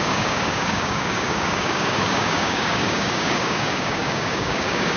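Rushing water of a small waterfall and rapids pouring over rocks in a river, a steady, even rush.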